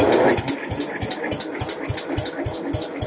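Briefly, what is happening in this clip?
Lawn tractor engine being cranked over by its starter-generator with the choke on, without firing.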